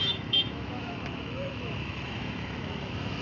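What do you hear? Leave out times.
Busy market street traffic: vehicle engines running at low speed with a steady hum of passing traffic and people's voices.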